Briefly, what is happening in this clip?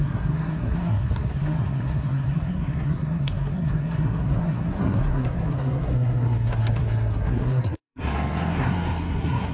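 Kawasaki Teryx side-by-side's V-twin engine running steadily under load as it crawls a rocky trail, picked up close by a hood-mounted camera.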